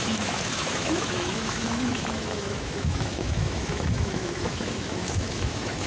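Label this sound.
rain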